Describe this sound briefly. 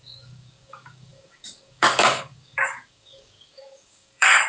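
Chopped tomatoes, chillies, shallots and garlic dropping into a blender jar, with a plastic tub clicking and tapping against the jar as the last pieces are shaken out.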